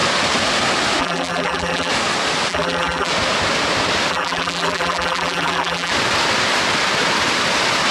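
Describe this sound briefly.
Small waterfall: a narrow ribbon of water falling down a mossy bank and splashing onto the rocks below, a steady hiss.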